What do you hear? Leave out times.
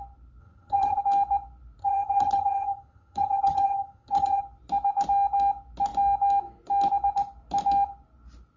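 Morse code sidetone beeps from a phone's speaker: one steady mid-pitched tone keyed on and off by hand on a straight key, sending "CQ CQ VA3WBA" in ten letter groups, with a click at each press of the key.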